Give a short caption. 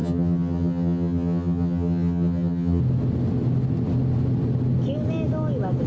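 The ATR 42-600's Pratt & Whitney PW127 turboprop engine idling with its propeller turning slowly, heard inside the cabin as a loud, steady drone with a low hum. Faint voices come through over it.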